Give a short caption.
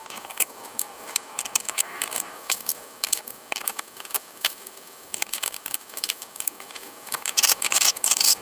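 Light metallic clicks and taps as compressor valve parts are handled and fitted into the pump's cylinder head.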